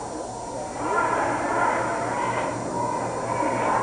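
Crowd noise in a high-school gymnasium: many spectators' voices blended together, swelling about a second in, over a steady low hum.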